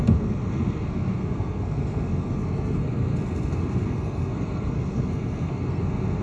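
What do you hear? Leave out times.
Steady low rumble aboard a docking cruise ship.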